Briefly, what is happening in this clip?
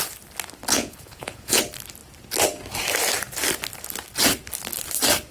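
Thick green slime with small beads mixed in being kneaded, pressed and stretched by hand.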